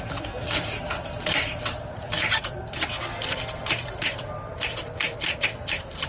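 Plastic cling film being pulled and stretched over a bowl, crackling in irregular sharp clicks.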